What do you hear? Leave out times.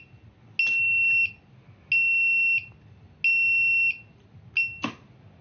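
Buzzer of a custom two-floor goods-lift button panel beeping.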